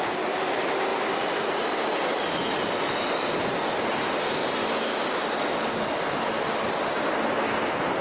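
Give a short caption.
New York City subway train pulling out of the station and running off down the tunnel: a steady, loud rolling rumble with a few brief, faint high-pitched wheel squeals.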